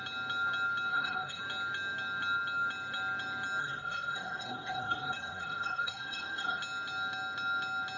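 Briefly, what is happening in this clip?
A diesel locomotive running as it draws a passenger train slowly into a station, with a bell ringing steadily over it.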